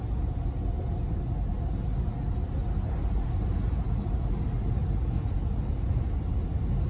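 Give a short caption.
Steady low engine drone and road noise heard from inside the cab of a Freightliner Cascadia semi-truck cruising at highway speed.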